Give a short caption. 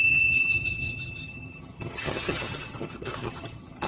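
Stiff plastic blister packaging crinkling and clicking as an action figure is worked out of its pack, in many quick bursts of rustling and sharp clicks.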